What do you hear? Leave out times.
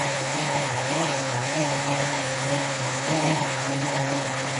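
Echo CS-620 two-stroke chainsaw with a 24-inch bar revving up and cutting full-bar-depth into a dense honey locust log.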